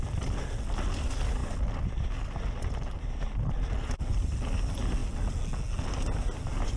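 Mountain bike, a Santa Cruz Megatower, rolling fast down a dirt forest singletrack: a loud, steady rush of wind on the on-board camera's microphone mixed with tyre noise on the dirt, with a few light clicks from the bike.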